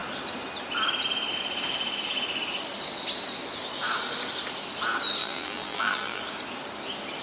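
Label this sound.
lapwing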